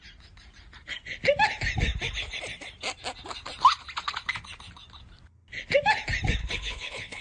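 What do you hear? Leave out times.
Laughter added over the clip.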